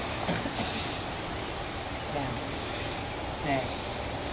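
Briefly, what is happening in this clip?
Steady high-pitched drone of insects in the grass, with a faint regular ticking above it and one brief sharp click late on.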